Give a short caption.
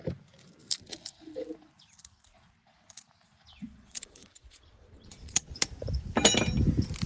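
Boiled duck eggshell crackling and clicking in irregular small cracks as fingers break it and pick the pieces off.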